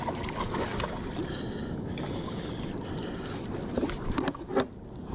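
Wind buffeting the microphone and water lapping around a fishing kayak at sea, with a cluster of short, sharp sounds about three and a half to four and a half seconds in.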